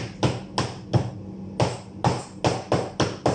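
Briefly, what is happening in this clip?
Hammer tapping blades into a plywood die board: a few scattered strikes.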